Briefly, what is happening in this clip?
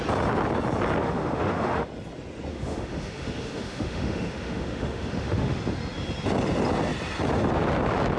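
Freight train of tank wagons hauled by an electric locomotive passing close by, its wheels rumbling on the rails. The loudness swells and eases in surges as the wagons roll past.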